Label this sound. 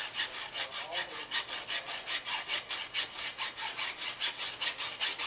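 hand tool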